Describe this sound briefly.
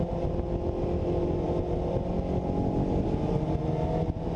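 Kawasaki sport motorcycle's engine running under way, its pitch rising and falling as it speeds up and slows down.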